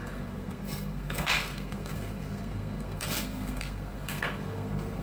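A few short sharp clicks and knocks, the loudest about one and a half seconds in, over a low steady hum.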